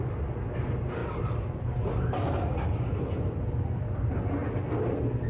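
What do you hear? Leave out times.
Double-stack container well cars of a freight train rolling past over a short bridge: a steady rumble of steel wheels on rail, with a few sharper clacks as wheel sets pass.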